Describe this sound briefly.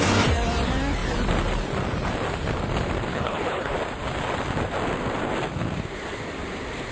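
Wind rushing over the camera microphone in flight under a tandem paraglider.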